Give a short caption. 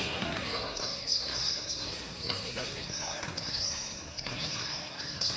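Game sounds of a basketball game in a gym: the ball bouncing on the hardwood, sneakers squeaking, and players' indistinct calls and voices, all echoing in the large hall.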